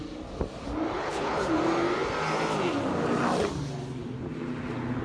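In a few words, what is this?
car engine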